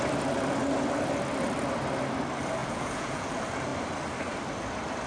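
Vintage electric tram moving away along its street track, its running noise dying away steadily to a low rumble.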